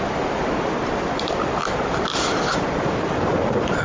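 Steady rain-storm ambience, with a few short, crisp crackles and clicks about halfway through from first-aid supplies being handled close to the microphone.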